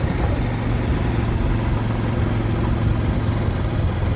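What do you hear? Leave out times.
Motorcycle running steadily on the move, a constant low engine hum under loud road and air noise.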